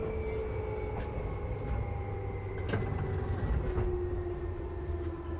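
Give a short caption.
Running sound inside a field-chopper-controlled Seibu 2000 series electric train: a steady low rumble of wheels on rail, with the motor whine falling slowly in pitch as the train slows. A few sharp clacks from the rails come through.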